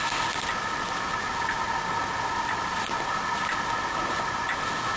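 Light, irregular clicks of small duralumin balls being handled and set one on top of another, over a faint steady high hum.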